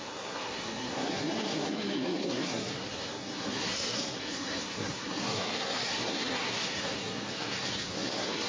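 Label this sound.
freight train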